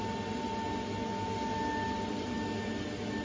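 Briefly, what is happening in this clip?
CNC router spindle cutting a wood panel: a steady high whine that drops out and returns several times over a constant low machine noise.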